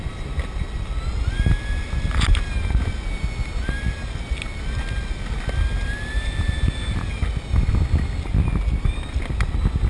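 The electric motor and propeller of a radio-controlled Icon A5 amphibian model whining in short throttle bursts as it taxis, the pitch rising and falling with each burst, over a steady low rumble. A single sharp click stands out about two seconds in.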